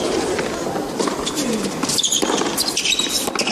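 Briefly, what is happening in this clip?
Tennis rally on a hard court.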